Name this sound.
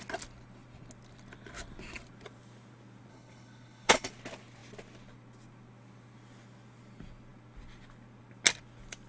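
tabletop handling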